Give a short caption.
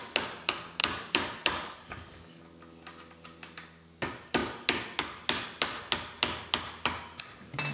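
Hammer tapping a pin into an old Ford synchromesh transmission case.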